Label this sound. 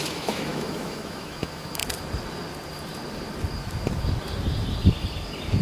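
insect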